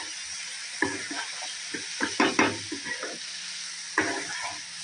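Spatula scraping and tossing poha in a non-stick kadai over a steady frying sizzle, with several scrapes, the loudest a little past two seconds in.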